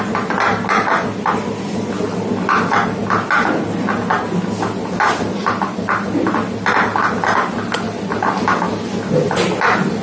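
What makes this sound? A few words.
utensil on plate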